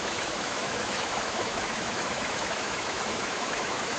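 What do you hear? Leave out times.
Small stream spilling in a narrow cascade over rocks into a shallow pool: a steady, even rush of splashing water.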